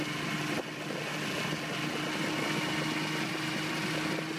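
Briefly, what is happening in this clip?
Snowmobile engine running steadily at cruising speed, a constant hum whose pitch drifts slightly, over a rushing noise of travel.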